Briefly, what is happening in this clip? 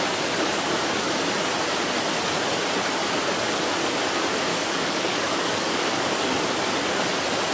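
Small waterfall on a mountain stream pouring into its plunge pool: a steady, unbroken rush of falling and splashing water.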